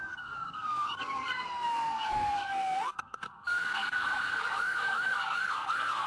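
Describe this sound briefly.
Police car sirens.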